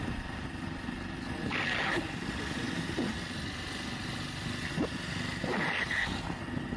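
Motorcycle running at road speed, heard from on the bike: a steady low engine and riding rumble. Two brief higher-pitched sounds stand out, about one and a half seconds in and again about five and a half seconds in.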